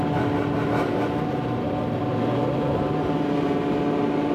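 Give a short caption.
Racing motorcycle engine running at a constant speed: a loud, even drone whose pitch does not change.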